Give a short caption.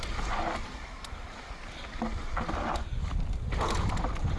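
Wind buffeting an action camera's microphone on a fast mountain-bike descent, mixed with rattling and knocking from the bike and its tyres on a rough dirt trail.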